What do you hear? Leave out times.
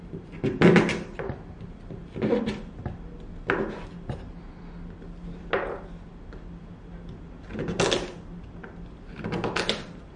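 Kitchen knife chopping firm, peeled kabocha pumpkin on a wooden cutting board.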